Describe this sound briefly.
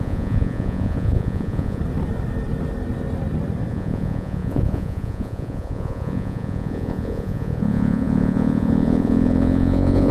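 Honda CB125R's 125 cc single-cylinder engine through its stock exhaust, heard from the rider's chest while riding.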